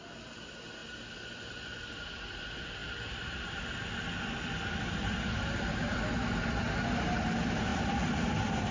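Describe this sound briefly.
Sotetsu 10000 series electric commuter train pulling out of a station.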